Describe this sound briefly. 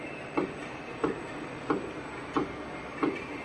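Flat bed die cutting and hole punching machine running.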